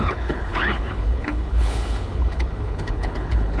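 Electric motor of a Mercedes GL 350's power-folding third-row seat running as the seat back folds down flat, a steady low hum.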